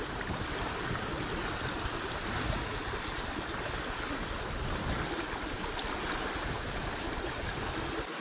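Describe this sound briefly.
Steady rush of river water flowing past.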